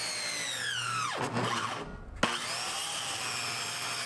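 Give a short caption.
Electric circular saw cutting through a boat's front deck, its motor whining in long runs that dip in pitch as the blade bites into the cut.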